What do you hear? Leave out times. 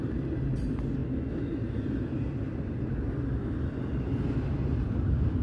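Double-stack intermodal freight train's well cars rolling past: a steady, heavy rumble of steel wheels on rail.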